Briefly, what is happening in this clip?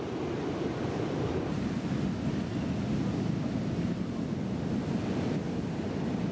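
Rough storm surf breaking on a sandy beach: a steady, unbroken wash of waves.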